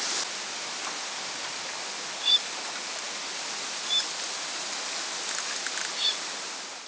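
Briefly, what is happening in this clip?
An inflatable pontoon boat and gear being handled at the water's edge.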